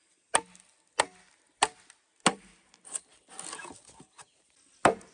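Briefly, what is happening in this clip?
Machete chopping into a green bamboo pole.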